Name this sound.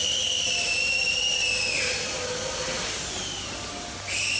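whistling whine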